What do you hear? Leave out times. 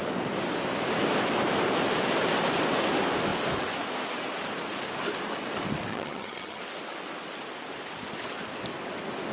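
Pacific Ocean surf washing through a rock arch and over the stones of a shallow cove.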